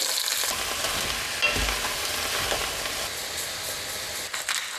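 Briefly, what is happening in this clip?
Kitchen knife chopping vegetables on a wooden cutting board in irregular sharp strokes.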